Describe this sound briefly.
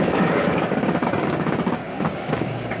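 Camera handling and movement noise.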